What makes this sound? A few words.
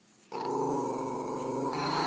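dog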